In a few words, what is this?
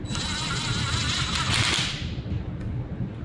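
ratchet wrench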